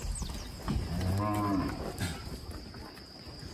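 A young bull calf moos once, a single low call just under a second long, starting about a second in.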